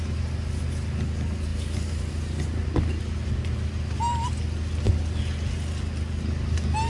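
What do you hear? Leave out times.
Steady low motor-like hum.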